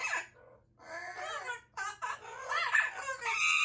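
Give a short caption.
Amazon parrots calling.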